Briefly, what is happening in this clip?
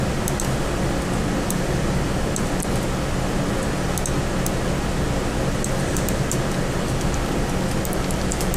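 Computer mouse and keyboard clicks, scattered and irregular, over a steady low background hum.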